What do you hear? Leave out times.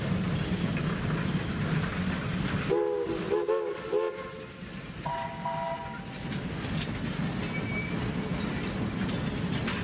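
Wooden and steel rail cars rolling past on jointed track with a steady rumble and wheel clatter.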